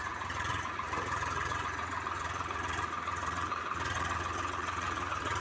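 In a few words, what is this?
tractor engine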